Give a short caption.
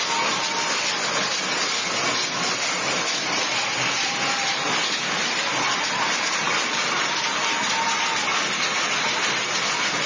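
Power looms running: a loud, steady, dense mechanical clatter that never lets up.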